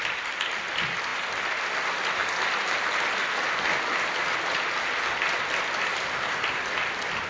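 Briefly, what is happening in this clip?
Theatre audience applauding steadily after a ballet number.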